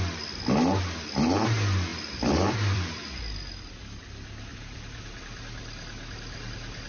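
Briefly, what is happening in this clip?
Toyota AE86 Sprinter Trueno's 4A-GE twin-cam four-cylinder, breathing through individual throttle bodies, revved by hand in a string of short throttle blips.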